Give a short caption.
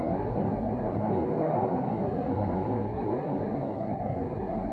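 Motorcycle engine pulling under acceleration over wind rush, muffled on the bike-mounted camera.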